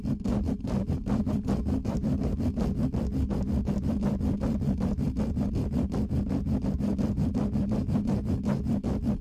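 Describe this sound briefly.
Fingers scratching, rubbing and gripping a microphone directly, fast and without a break: a loud, dense, rumbling friction noise heavy in the low end.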